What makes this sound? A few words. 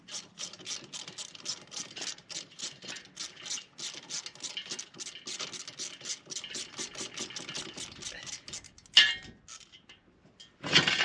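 hammer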